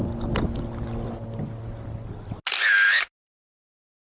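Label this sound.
wind and water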